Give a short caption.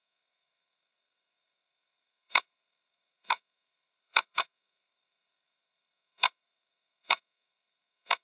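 Computer mouse clicking, about a dozen sharp single clicks at an irregular pace, some in quick pairs and a run of three, with silence in between.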